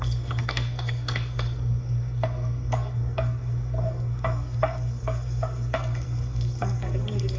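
Wooden spoon stirring mustard and fenugreek seeds in hot coconut oil in a clay pot: a run of clicks and scrapes of the spoon against the pot, about two or three a second, over the light sizzle of the seeds in the oil and a steady low hum.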